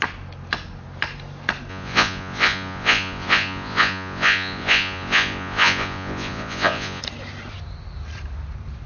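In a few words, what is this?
wood splitting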